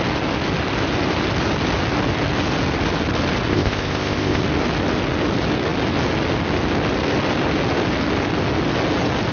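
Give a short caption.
Steady rush of wind on the microphone mixed with the running noise of a moving vehicle, heard from on board while travelling along a road.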